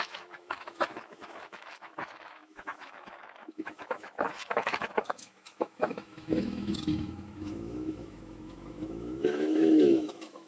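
Sport motorcycle engine running at low speed, revving up with rising pitch about halfway through and easing off again. Scattered irregular clicks and knocks on the microphone throughout.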